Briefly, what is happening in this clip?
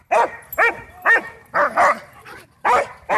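Dogs barking over a ball: a German Shepherd demanding the ball and a German Shorthaired Pointer barking back at it in play.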